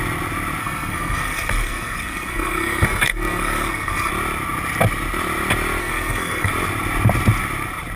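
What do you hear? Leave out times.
Dirt bike engine running under load, riding a rough trail, with scattered sharp knocks and rattles as the bike goes over bumps.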